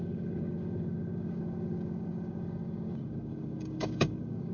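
Fishing boat's engine running steadily with an even low hum. Two sharp knocks on deck about four seconds in, the second louder.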